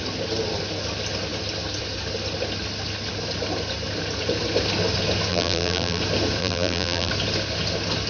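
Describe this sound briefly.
LG D1450LF1 dishwasher running, with water filling and trickling inside the tub over a steady low hum.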